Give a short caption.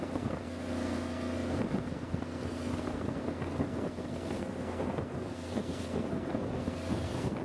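Motorboat engine running steadily under way, with wind buffeting the microphone and water rushing along the hull.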